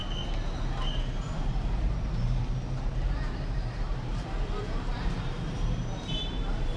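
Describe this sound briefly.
Steady low rumble of busy road traffic, with the chatter of pedestrians walking past mixed in and a few short high-pitched chirps.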